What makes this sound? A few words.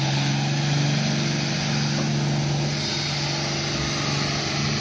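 tractor engine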